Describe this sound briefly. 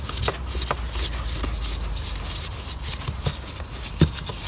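Screwdriver undoing a T20 Torx screw on a car's air filter housing: irregular small clicks and scrapes of the tool and hand against the parts, over a low steady hum.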